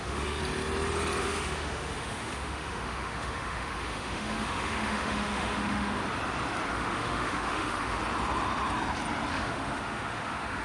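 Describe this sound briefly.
Road traffic on a city street, cars passing, under a steady outdoor hum.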